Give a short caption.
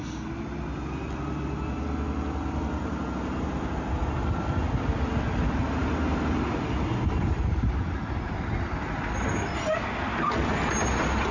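Split-body side-loader garbage truck on a Mack chassis, its diesel engine running with a steady hum as it drives up, with knocks and rattles from the body.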